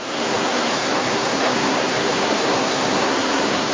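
Steady rushing and splashing of water from a spa pool's hydromassage jets and cascade spout, fading in at the start.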